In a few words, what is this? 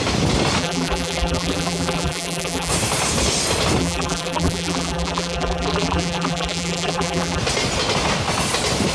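freight train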